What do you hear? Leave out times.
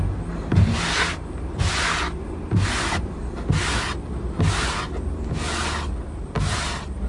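Hand-sanding a bare wooden tabletop with a folded sheet of sandpaper.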